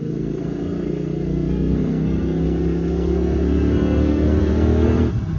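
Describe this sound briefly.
Motorcycle engine breathing through a Red Rooster Performance aftermarket exhaust, revving up in pitch and dropping back several times while being ridden.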